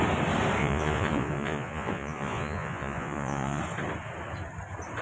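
Heavy tronton truck's diesel engine running steadily with a low hum, getting quieter over the last couple of seconds.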